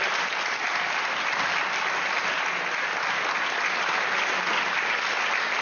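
Audience applause, a dense steady clapping from a large crowd.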